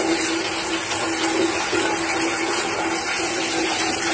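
Shower spray running steadily onto a wet cat and the tiled shower floor: an even hiss with a steady hum underneath.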